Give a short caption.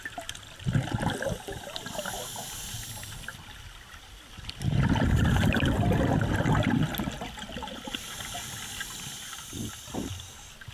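A scuba diver breathing underwater through a regulator, picked up by an underwater camera.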